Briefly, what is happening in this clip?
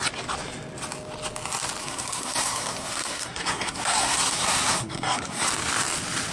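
Glued fabric skin (poor man's fiberglass) being peeled by hand off a plywood panel, giving several short tearing, crinkling pulls.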